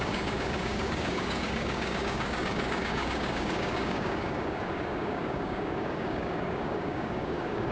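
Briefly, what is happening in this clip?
Steady road noise of a moving car, tyres and engine, heard from inside the cabin.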